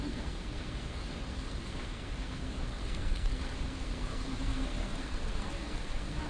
長和公園, Hsinchu City - Walking in the Park
Walking in the Park, wind and Leaves, Dog, Binaural recordings, Sony PCM D100+ Soundman OKM II